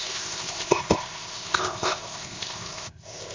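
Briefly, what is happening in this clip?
Rohu fish pieces frying in hot oil in a kadai: a steady sizzle, with a metal spatula now and then clicking and scraping against the pan as the pieces are moved.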